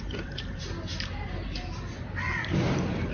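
Small clicks and cracks of crab shell being picked apart with the fingers, with a harsh bird call, a crow-like caw, about two seconds in.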